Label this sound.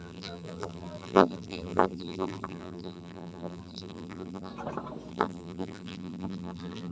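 chicken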